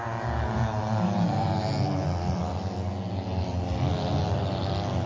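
Several sand track racing motorcycles, 500 cc single-cylinder racing bikes, racing around the oval. Their engines make one loud, steady drone whose pitch wavers up and down as the riders work the throttle through the bend.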